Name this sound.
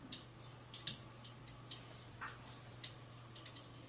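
clicks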